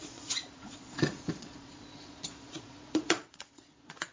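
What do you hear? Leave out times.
Irregular small metal clicks and taps of a screwdriver and small parts being worked on the top of a Kodak Retina Reflex S camera body.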